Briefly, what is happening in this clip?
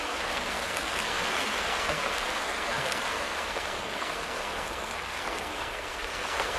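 Steady rain falling: an even rushing hiss with a few faint drop ticks.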